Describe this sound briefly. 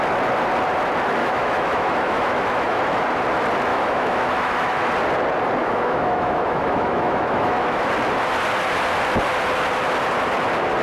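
Multiplex EasyStar RC plane in flight, heard through the onboard phone's microphone: loud, steady wind rush with the drone of its electric motor and pusher propeller running under it.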